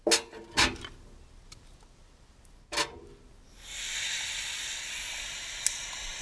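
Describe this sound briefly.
A few short clinks of cookware.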